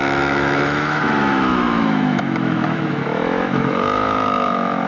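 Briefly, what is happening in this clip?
Motorcycle engine revving hard up close from the bike's own onboard camera.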